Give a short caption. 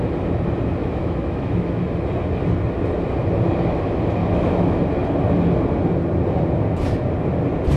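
Running noise of a JR 413 series electric multiple unit, heard from inside its MT54-motored car MoHa 412-7: a steady rumble of wheels, motors and car body on the rails.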